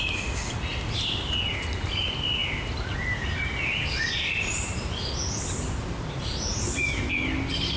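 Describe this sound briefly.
Small birds chirping and singing, many short quick calls coming one after another, faint over a steady low outdoor rumble.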